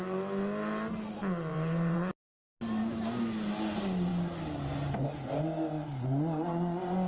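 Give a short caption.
Small rally cars' engines at full throttle.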